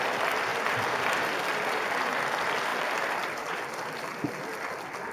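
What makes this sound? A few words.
applause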